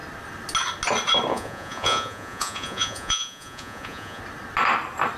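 A steel spoon clinking against glass and steel bowls as raw mango pieces are scooped from one into the other: a string of sharp clinks with short ringing, the loudest about four and a half seconds in.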